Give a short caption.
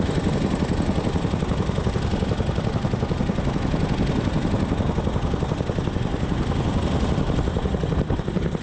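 CH-47F Chinook tandem-rotor helicopter in flight, heard at an open cabin window: a loud, steady rush of rotor and twin turbine-engine noise with air buffeting the microphone.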